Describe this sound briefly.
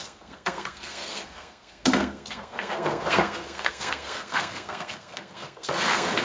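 Paint roller rolling glue over the back of a stiff sheet of wallpaper, in irregular swishing strokes, with the heavy paper rustling and crinkling as it is handled and folded, and a few light knocks.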